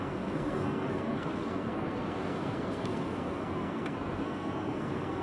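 Steady road and engine noise of a car, heard from inside the cabin while driving.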